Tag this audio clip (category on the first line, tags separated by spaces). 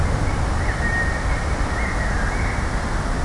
Soundscapes > Nature
alice-holt-forest artistic-intervention data-to-sound Dendrophone field-recording modified-soundscape natural-soundscape phenological-recording raspberry-pi sound-installation soundscape weather-data